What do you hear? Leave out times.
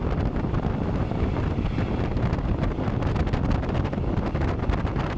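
Steady wind rushing and buffeting over the microphone at the open window of a moving regional express passenger train, mixed with the low rumble of the train running along the track.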